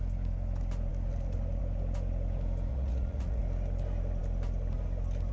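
Car engine idling steadily with a deep, even hum and no revving.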